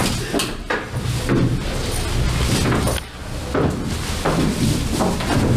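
Stage furniture being shifted during a set change: a string of irregular knocks and scrapes of chairs and boxes on the stage floor.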